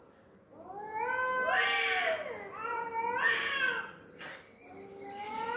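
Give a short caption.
Cats caterwauling at each other in a territorial standoff: long, drawn-out yowls that waver up and down in pitch.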